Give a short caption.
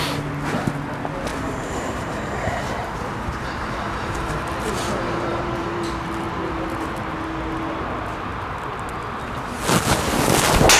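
Low steady background noise for most of the stretch.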